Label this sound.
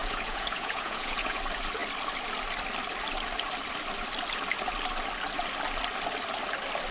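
stream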